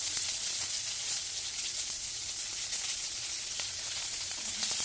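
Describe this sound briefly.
Chopped onions sizzling in hot mustard oil in a kadai.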